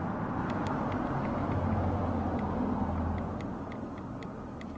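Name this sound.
rumble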